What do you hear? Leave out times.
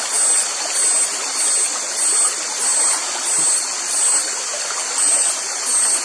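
Night insect chorus of crickets and other insects, a dense steady high shrilling over river water rushing.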